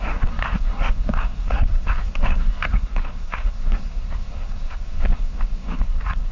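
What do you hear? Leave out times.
Footsteps walking through grass and on a soft dirt track, an evenly paced swishing crunch over a low steady rumble.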